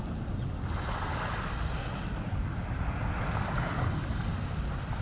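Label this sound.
waves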